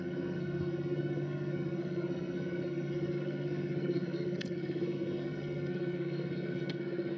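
Steady hum of a 060-EA (LE 5100 kW) electric locomotive, several even tones held unchanged, with two faint clicks around the middle.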